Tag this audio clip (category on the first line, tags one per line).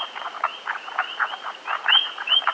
Soundscapes > Nature
croak
night
toads
whistle
nature
midnight
birds
frogs
pond
chirrup
chirps
marsh
swamp
calls
insects
wetlands